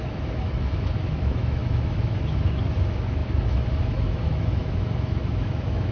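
Vehicle engine idling with the vehicle standing still: a steady low rumble with a faint steady hum above it.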